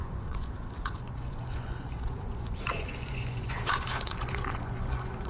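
Spinning rod and reel being handled on a concrete seawall, with one sharp knock just before three and a half seconds in, the loudest sound, and a lighter click about half a second in, over a steady low rumble.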